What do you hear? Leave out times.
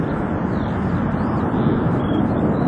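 Airbus A380 airliner's jet noise from its four engines, a low steady noise that fades as the aircraft flies away.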